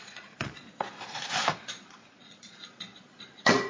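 Scattered light taps and clinks of a wire whisk and eggs against a ceramic mixing bowl, then a louder clank near the end that rings on briefly.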